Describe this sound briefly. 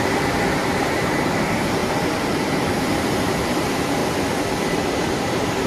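Stainless steel air-bubble vegetable washing machine running: a steady rushing noise of its blower and bubbling water, with a faint high whine.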